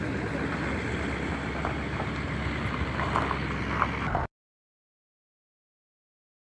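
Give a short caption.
A vehicle's engine and tyre noise with a low hum, growing steadily louder.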